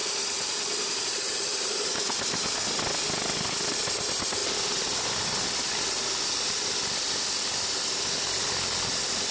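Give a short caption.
Fiber laser marking machine at work: a low hum with fan noise.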